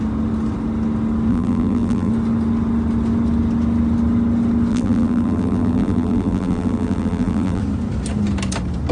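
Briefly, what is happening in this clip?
Vintage Silversides bus engine heard from the driver's seat while driving, a steady drone that slowly rises in pitch as the bus gathers speed.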